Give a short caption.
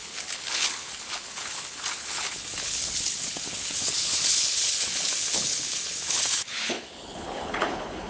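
A few clanks as the metal grill lid is handled.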